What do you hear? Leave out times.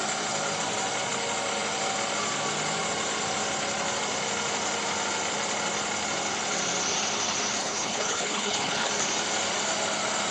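Steady running noise of a fire department aerial ladder truck's engine, a hum with constant whining tones.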